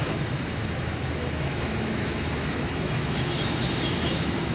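Steady urban road traffic: a continuous low rumble of passing motor vehicles on a busy city street.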